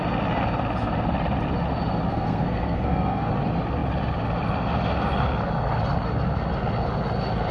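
Two helicopters flying by in formation: a steady rotor and turbine engine noise.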